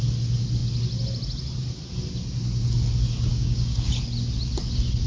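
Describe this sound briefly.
Riverside outdoor ambience: a steady low rumble with a faint high hiss.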